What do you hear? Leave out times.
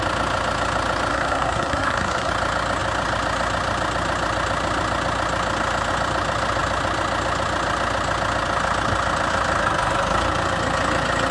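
Case IH MXU 100 tractor's diesel engine idling steadily.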